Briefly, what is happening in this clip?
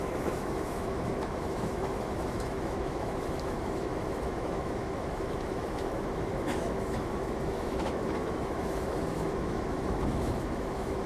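New York City subway 7 train running: a steady rumble with a steady hum.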